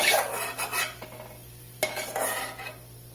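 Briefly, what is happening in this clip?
Perforated metal ladle scraping and clinking against the inside of an aluminium kadai in three short bursts, scooping fried cashews and raisins out of the ghee.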